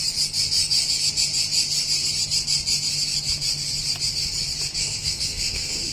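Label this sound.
insects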